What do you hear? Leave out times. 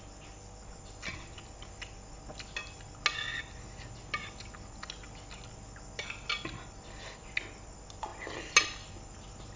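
Mukbang eating sounds: a metal spoon clinking and scraping on a ceramic plate of misua noodle soup, with soft slurping and chewing between. The clinks come irregularly.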